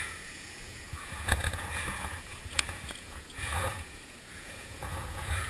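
Skis shuffling and sliding on snow in a series of swishes, with a low wind rumble on the microphone and a sharp click about two and a half seconds in.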